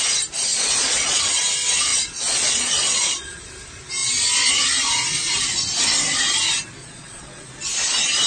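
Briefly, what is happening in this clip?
Steel cleaver blade ground on the spinning abrasive wheel of a bench grinder.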